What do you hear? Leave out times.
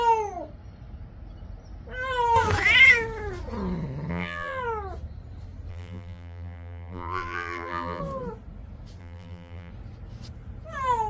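A domestic cat meowing over and over.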